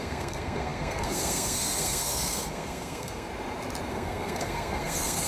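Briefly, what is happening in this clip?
Coaches of an HST (InterCity 125) rolling past along the platform, a steady rumble of wheels on rails.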